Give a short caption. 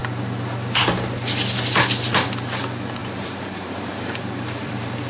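A boerboel shifting about right beside the microphone: rustling.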